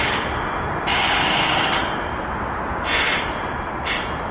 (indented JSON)
{
  "title": "København, Denmark - Pontoon creaking",
  "date": "2019-04-14 18:00:00",
  "description": "Sounds of a pontoon creaking at the mercy of the waves. It's near the most traveled bridge of the city.",
  "latitude": "55.67",
  "longitude": "12.58",
  "timezone": "GMT+1"
}